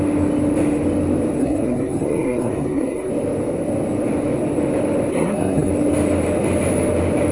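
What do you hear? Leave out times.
Steady machine hum and rumble from the shaft of a Schindler MRL 3300 traction lift, heard from on top of the car.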